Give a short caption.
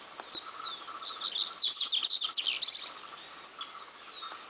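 Double-collared seedeater (coleiro) singing two fast, high trilled phrases.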